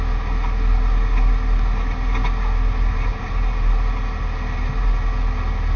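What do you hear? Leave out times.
Mitsubishi Lancer Evolution VI Tommi Mäkinen Edition's turbocharged four-cylinder engine idling steadily, heard from inside the cabin.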